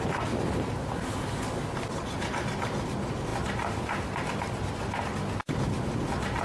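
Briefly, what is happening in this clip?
Hand-drill fire making: a wooden spindle twisted back and forth between the palms into a wooden board, dry wood rubbing and scraping in a steady rasp with many short scratchy strokes, as friction heats the wood toward an ember.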